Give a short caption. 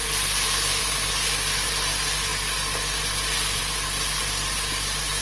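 Chopped onion, green chilli and ginger-garlic paste sizzling steadily in hot mustard oil in an aluminium pressure cooker, stirred with a wooden spatula.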